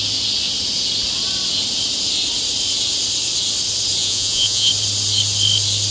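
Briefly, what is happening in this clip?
Crickets chirping at night.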